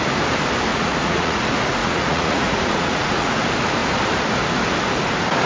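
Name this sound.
waterfall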